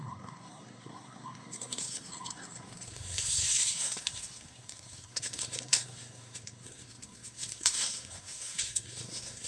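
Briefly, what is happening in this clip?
Chickens clucking in quick repeated calls. After a sudden cut, quieter rustling of cloth and dry palm fronds as rags are dropped onto a heap, with a faint steady high tone behind it.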